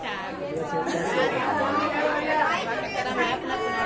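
Chatter of many people talking at once in a crowded room.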